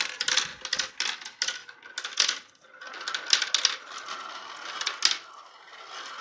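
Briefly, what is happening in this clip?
Glass marbles rolling and rattling around the plastic funnels of a toy marble run, with clattering clicks as they drop through and hit the pieces.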